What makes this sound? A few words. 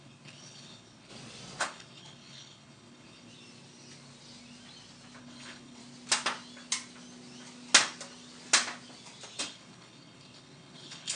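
clicks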